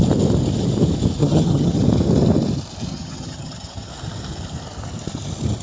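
Water gushing from the 63 mm outlet pipe of a borewell pump and splashing onto muddy ground, a heavy steady rushing flow. It drops to a quieter wash of water about two and a half seconds in.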